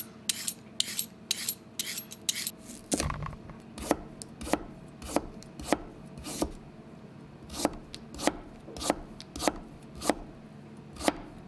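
A hand vegetable peeler scraping down a carrot in quick strokes, about four a second. A low thump follows, then a kitchen knife slicing the carrot into thin slices on a cutting board, one sharp knock on the board about every half second.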